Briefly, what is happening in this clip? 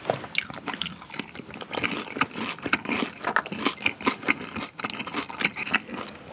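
Close-miked eating of cold soy-milk noodle soup (kongguksu).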